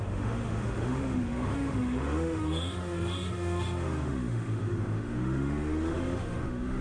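TVS Apache RTR 160 4V single-cylinder motorcycle engine accelerating hard from a launch, its pitch climbing through each gear and dropping at upshifts about halfway through and again near the end, with wind rush on the microphone. Three short high beeps sound about two and a half seconds in.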